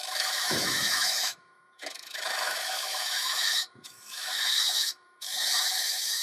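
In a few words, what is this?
wood lathe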